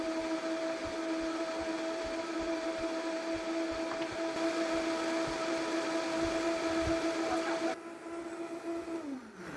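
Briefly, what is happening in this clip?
High-speed countertop blender running steadily, blending vegetables, ice and liquid into a smoothie.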